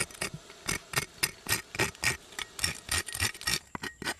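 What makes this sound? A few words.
knife scraping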